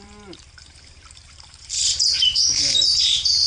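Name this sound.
bird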